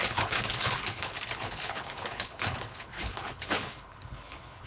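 Rustling and crackling of loose potting soil being handled and put into a small pot, a run of quick crackles that fades out about three and a half seconds in.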